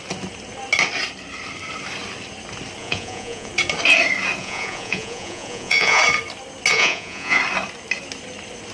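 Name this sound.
stirring pot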